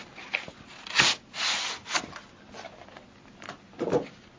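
Cardboard packaging being handled: an inner brown cardboard box is slid out of a thin printed outer box. There are several short scrapes and taps, and a longer sliding rub about one and a half seconds in.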